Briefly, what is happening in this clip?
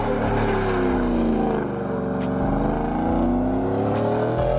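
Chevrolet Silverado pickup's engine revving hard as the truck spins donuts in a burnout, its pitch rising and falling again and again.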